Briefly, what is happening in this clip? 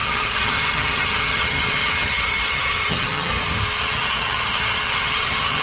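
Weka diamond core drill's electric motor and gearbox running unloaded on a test run after a service. A few handling clicks.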